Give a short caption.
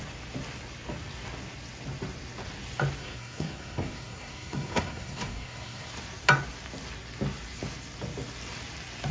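Tofu, spinach and green chillies frying in a pan with a steady sizzle.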